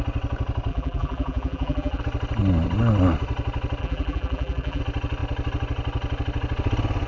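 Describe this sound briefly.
Royal Enfield Himalayan's single-cylinder engine running while riding.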